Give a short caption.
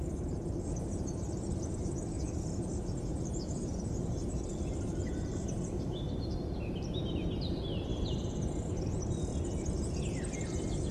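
Outdoor nature ambience.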